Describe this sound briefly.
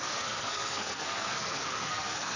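Heavy rain pouring down in a steady, dense hiss, with a thin steady high tone running through it.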